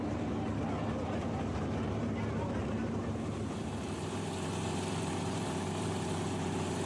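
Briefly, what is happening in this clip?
Drag-racing street cars launching and running at full throttle.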